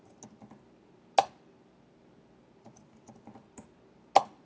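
Typing on a computer keyboard: two short runs of light keystrokes, each ending in a single much sharper click.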